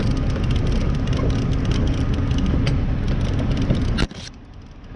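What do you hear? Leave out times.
Fishing boat's engine running steadily underway, a low rumble with a rush of water from the wake.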